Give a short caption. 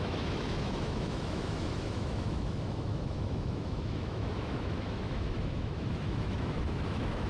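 Ocean surf breaking and washing up a sandy beach, with wind buffeting the microphone in a steady low rumble.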